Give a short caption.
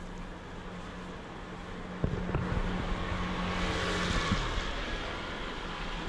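A car driving past on a wet street: a low hum builds.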